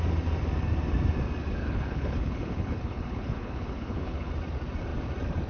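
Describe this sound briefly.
Kawasaki Versys 300 parallel-twin motorcycle engine running while riding over a cobblestone road, with tyre rumble from the stones.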